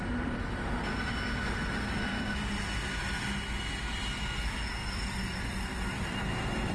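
A train passing, with a loud steady rumble of wheels on rails and a steady high-pitched wheel squeal running over it.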